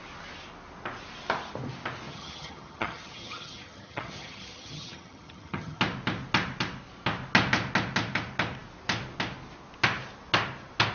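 Chalk on a blackboard. For the first half or so there are softer scraping strokes as long curves are drawn. From about five and a half seconds in, a fast run of sharp taps and clicks follows as characters are written.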